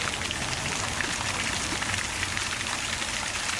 Piazza Vittoria, Parabiago, fontana Piazza Vittoria
La fontana di P.zza della Vittoria col suo scrosciare di acqua sotto il faggio monumentale.